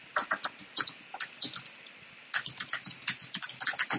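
Typing on a computer keyboard: a run of quick keystrokes, a short pause about two seconds in, then a faster, denser run of keystrokes near the end.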